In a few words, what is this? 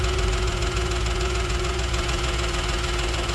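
car engine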